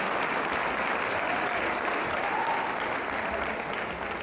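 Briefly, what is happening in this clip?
Concert audience applauding steadily after a marimba ensemble performance, with a few cheers from the crowd.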